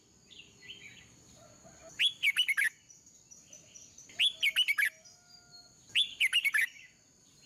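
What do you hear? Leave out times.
Red-whiskered bulbul singing.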